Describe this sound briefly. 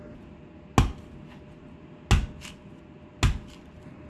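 A large knife chopping the husk off a tender green coconut on a plastic cutting board.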